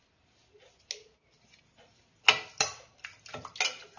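A steel spoon stirring water and grains in a stainless steel pressure cooker pot, clinking against the metal: two sharp knocks about halfway through, then a run of lighter ticks. One faint click comes earlier, about a second in.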